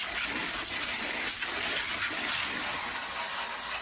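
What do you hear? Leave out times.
Garden hose spray nozzle jetting water onto window air conditioner parts and the outer case: a steady hissing spray with splashing, rinsing off bleach and dish-soap cleaner.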